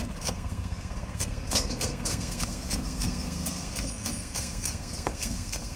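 Knife chopping green chillies on a plastic cutting board: quick sharp knocks, about three a second, over a steady low rumble.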